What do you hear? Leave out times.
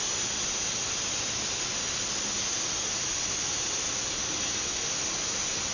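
Electric-motor bandsaw sawmill cutting lengthwise through a walnut log: a steady, high hiss of the band blade in the wood.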